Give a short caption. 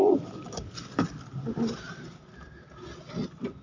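Domestic pigeons cooing while they are handled out of their loft, with wing flapping and a few sharp knocks and clicks.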